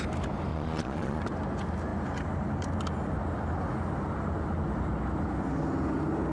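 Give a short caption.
Steady low engine and road noise heard from inside a moving car's cabin, with one brief sharp sound late on.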